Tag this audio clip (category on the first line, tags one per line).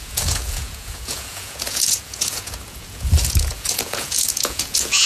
Soundscapes > Nature
farming
agriculture
countryside
pasture
country
field
land
farming-land
baby-lamb
farm
rural
agricultural
landscape